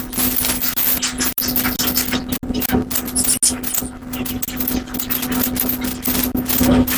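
Irregular sharp clicks and ticks, several a second, over a steady low hum.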